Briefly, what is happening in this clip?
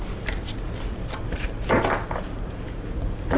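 Tarot cards being handled and shuffled by hand: scattered light taps and flicks of cards.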